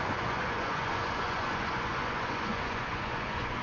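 Steady, even car-cabin noise of a car rolling slowly, with no distinct events.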